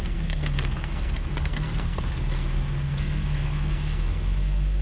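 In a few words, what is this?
jeep engine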